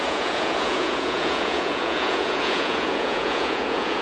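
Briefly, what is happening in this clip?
Boeing 747 jumbo jet's engines roaring as it lands and rolls out.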